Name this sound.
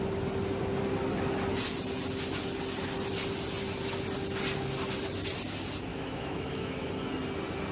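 air blow gun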